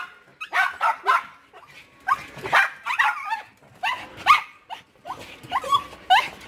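Pomeranian spitz dogs yipping and whining in excited greeting: a fast run of short, high calls, about two a second, some rising in pitch.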